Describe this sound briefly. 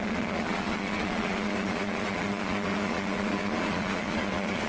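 JR 103 series electric train heard from inside the car: a steady hum holding one low tone, over an even running rumble, with no rise or fall in pitch.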